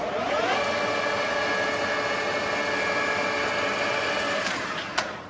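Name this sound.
lathe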